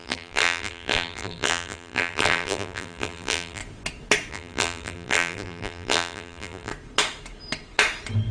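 Finger snapping in a steady rhythm, a loud snap about once a second with softer ones between, counting in a piece. A plucked double bass comes in at the very end.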